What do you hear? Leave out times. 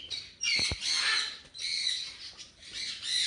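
Captive parrots keep up a high-pitched chattering and screeching.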